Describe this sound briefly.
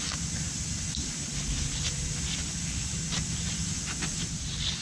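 Paper towel crinkling as it is wrapped and tucked by hand, in short scattered rustles.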